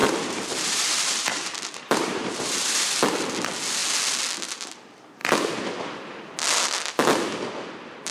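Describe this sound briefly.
Liuyang Starlight 916B 16-shot, 1.2-inch fireworks cake firing.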